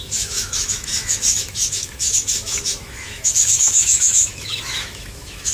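Budgerigars chirping in rapid high-pitched twitters, loudest in a burst between about three and four seconds in.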